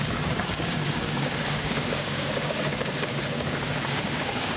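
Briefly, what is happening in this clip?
Industrial plastic shredder running, its blades tearing through foil-coated plastic film and scrap.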